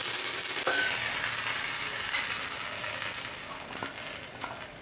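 Wheat-flour and carrot dosa batter sizzling in oil in a nonstick pan, the hiss fading gradually, with a short metallic clink about a second in.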